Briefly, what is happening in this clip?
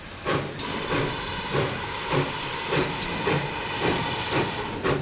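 Steam locomotive pulling away under load.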